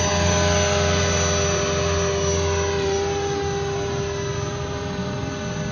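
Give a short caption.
Radio-controlled model helicopter flying aerobatics overhead.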